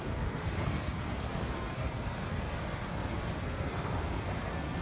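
Niagara Falls rushing: a loud, steady wash of falling water, strongest in the low end, with no breaks.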